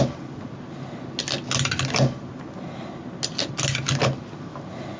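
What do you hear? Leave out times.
Cartridges clicking as they are pressed one by one into a pistol magazine.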